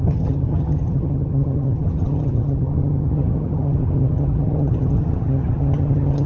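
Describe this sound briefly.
Steady low road rumble and engine noise of a moving car, heard from inside the cabin, with a few faint ticks and rattles.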